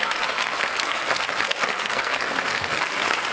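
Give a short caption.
Audience applauding: a long, steady round of clapping that breaks out just as the orchestra stops, with a few voices heard among it.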